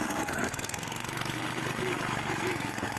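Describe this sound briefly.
Engine of a walk-behind tractor running steadily while it pulls a plough through the soil.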